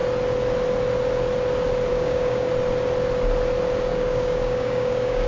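A steady single-pitched tone, constant in pitch and level, over faint background hiss.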